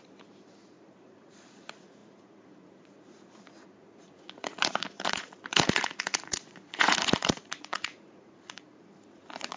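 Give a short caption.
Clear plastic wrappers of packaged squishy toys crinkling as they are handled and pressed.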